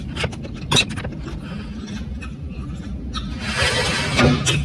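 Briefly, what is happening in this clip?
Metal fork clicking and scraping against a plate of chopped vegetable salad as forkfuls are picked up and eaten, with quiet chewing between.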